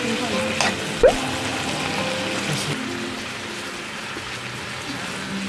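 Deboned chicken neck meat and garlic cloves sizzling in a frying pan and being stirred with metal tongs. About half a second in, the tongs click twice against the pan, the second click the loudest.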